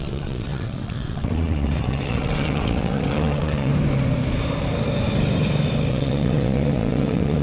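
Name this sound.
motorcycle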